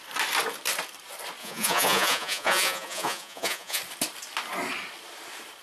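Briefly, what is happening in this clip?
Hand tools and steel parts of a garden tractor's rear axle clinking and clattering irregularly, in several bursts of quick metallic knocks.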